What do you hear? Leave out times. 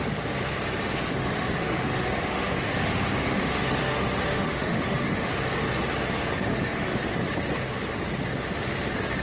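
Fishing boats' inboard diesel engines running steadily under way, with water rushing and splashing along the hulls and wind on the microphone.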